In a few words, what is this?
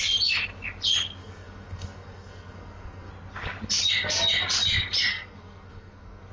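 bird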